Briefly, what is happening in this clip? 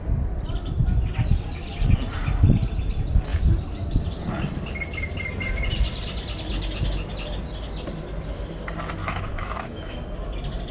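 Small birds chirping and twittering in quick repeated calls and short trills, over a low outdoor rumble.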